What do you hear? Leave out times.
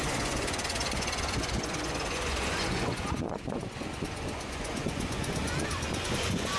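Parade cars rolling slowly past with engines running, amid steady crowd chatter.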